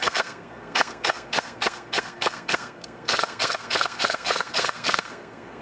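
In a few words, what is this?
airsoft rifle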